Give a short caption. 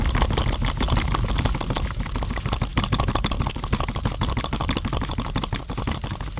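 Small electric motor of a miniature homemade juice machine running steadily with a fast rattling buzz.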